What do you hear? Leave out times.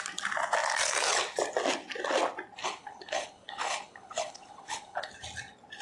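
Close-up eating of pani puri: crisp fried puri shells cracking and crunching with wet, watery chewing of the pani-filled puris.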